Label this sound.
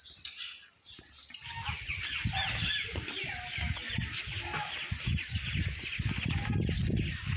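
wind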